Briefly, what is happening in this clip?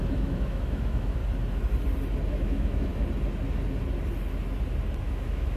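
Freight train of hopper cars and boxcars passing over a road crossing, its wheels running on the rails in a steady, unbroken rumble, heard from inside a car.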